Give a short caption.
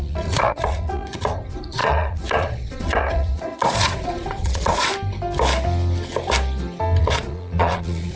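A Y-shaped vegetable peeler scraping the skin off a carrot in a few quick strokes.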